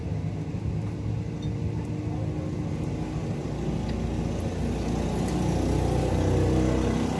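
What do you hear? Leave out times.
Hair dryer running.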